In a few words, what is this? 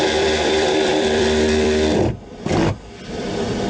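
power saw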